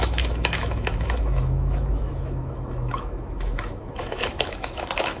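Crinkling and tearing of plastic MRE ration pouches as they are handled and opened, with crunching from nuts being chewed. A low steady hum runs underneath for about the first half.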